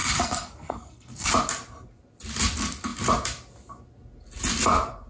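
Kitchen knife chopping celery on a wooden cutting board, in short runs of quick chops with pauses between.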